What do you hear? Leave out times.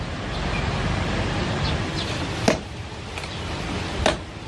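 Meat cleaver chopping raw pork leg on a round wooden chopping block.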